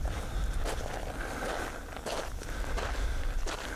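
Footsteps of a person walking over gravelly, stony ground and dry grass, about six even steps roughly 0.7 s apart.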